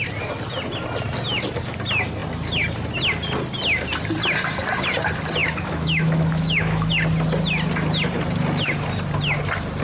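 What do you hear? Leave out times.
A brood of domestic ducklings peeping nonstop.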